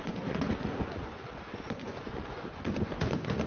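Kerala temple-festival fireworks (vedikettu) going off in daylight: a continuous rumble broken by sharp bangs at irregular intervals, which bunch into a quick run of bangs a little after two and a half seconds in.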